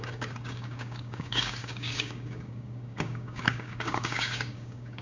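Paper leaflets and a small cardboard packet being handled: soft rustling and a few light clicks and taps as the papers are slid out and laid down.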